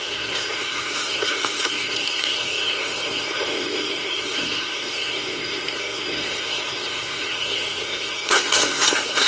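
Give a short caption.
Bowtech Diamond Razor's Edge compound bow firing.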